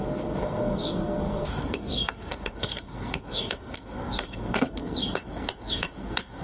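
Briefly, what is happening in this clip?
Small hand axe hewing a block of dry ash wood on a chopping stump.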